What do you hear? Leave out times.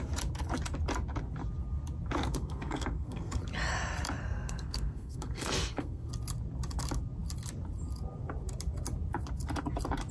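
Irregular light clicks and rattles of a loose steel saw chain being fitted back onto the bar of a Homelite 14-inch electric chainsaw by hand, the links ticking against the bar and the plastic housing.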